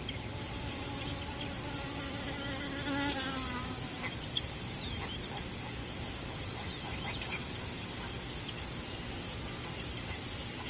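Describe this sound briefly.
Steady high-pitched insect drone, crickets or cicadas buzzing without a break in the bush.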